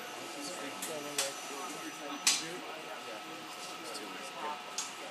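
Automated library storage crane running, its motors giving a steady whine of several tones as its shuttle draws a metal book bin out of the rack onto the platform. Two sharp knocks about one and two seconds in, the second the louder.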